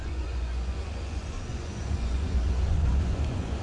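Outdoor street-market ambience: a steady low rumble with faint voices of shoppers passing by.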